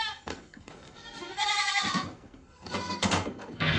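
Boer goat kids bleating: two high, wavering bleats, the first right at the start and the second about one and a half seconds in.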